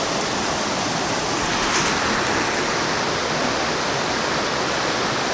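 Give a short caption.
Shallow rocky stream running over small cascades: a steady rush of water, with a few brief clicks scattered through it.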